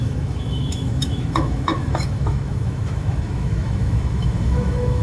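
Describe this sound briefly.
Steady traffic rumble from the street.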